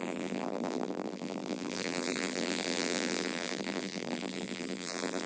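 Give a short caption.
Surf from a rough sea breaking and washing up the beach: a steady rush of foaming waves that rises and eases a little as each wave comes in.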